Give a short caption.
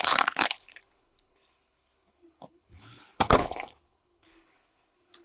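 Objects cracking and breaking under a car tyre as it rolls over them.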